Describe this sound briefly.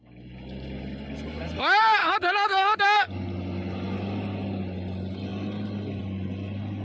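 Toyota Land Cruiser Prado 4x4 engine held at steady high revs as the vehicle strains up a slippery, muddy track, the climb it cannot make.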